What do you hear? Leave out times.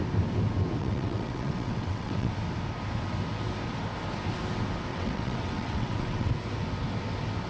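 A water tanker truck's engine running steadily while water sprays from a hose onto pavement.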